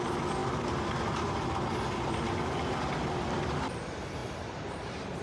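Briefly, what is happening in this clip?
A vehicle running steadily.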